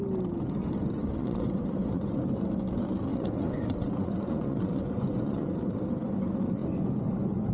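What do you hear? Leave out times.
Small ride-on tank kart running steadily as it drives along a dirt track.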